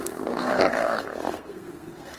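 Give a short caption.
Spotted hyenas calling out as they jostle together over a carcass, in a few loud vocal outbursts.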